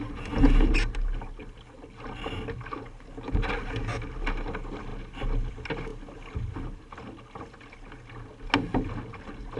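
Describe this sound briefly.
Water slapping and washing against a Laser dinghy's hull under sail, heard through the deck with irregular knocks and thumps.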